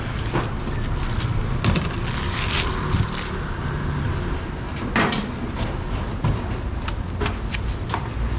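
Large knife cutting a whole pineapple: several sharp knocks as the blade and fruit strike the cutting board, the loudest about three seconds in, with lighter clicks of the blade through the rind later on, over a steady low background hum.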